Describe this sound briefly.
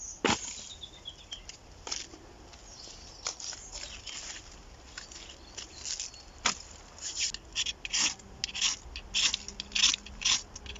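Folding hand saw cutting through a thin branch on a wooden stump, in fast, even push-pull strokes.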